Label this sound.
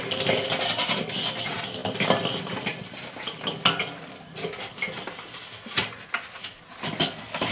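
charcoal briquettes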